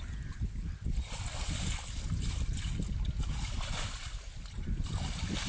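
River water splashing and trickling as a man scoops it by hand onto a bullock's legs, under a steady rumble of wind on the microphone.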